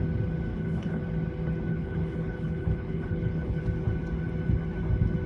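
A Boeing 737's jet engines running steadily at low power while the plane taxis, heard inside the cabin: several steady whining tones over a low, uneven rumble.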